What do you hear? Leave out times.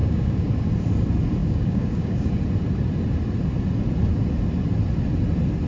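Steady low rumble of a car driving, heard from inside the cabin: road and engine noise as it travels at a constant pace on bare, cleared asphalt.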